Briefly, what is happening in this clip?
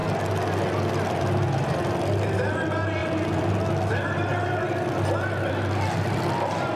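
Several demolition derby cars' engines revving hard at once, a continuous loud din.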